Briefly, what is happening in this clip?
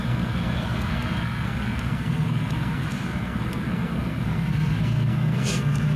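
Heavy farm diesel engines running as a Claas Jaguar forage harvester and tractors drive past on a road, a steady low hum.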